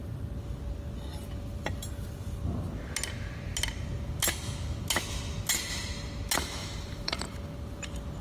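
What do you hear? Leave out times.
A claw hammer strikes a rusty steel C-clamp's screw and frame.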